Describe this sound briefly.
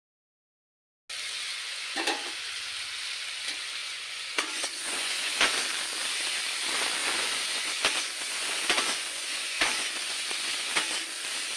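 Cauliflower and potato pieces sizzling as they fry in oil in a kadai, with a metal spatula scraping and knocking against the pan as they are stirred.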